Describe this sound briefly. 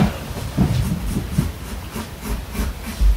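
Graphite pencil scratching faintly on sketchbook paper in a run of short, quick drawing strokes.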